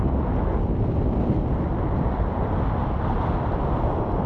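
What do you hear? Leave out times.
Strong wind buffeting the camera microphone: a loud, steady low rumble.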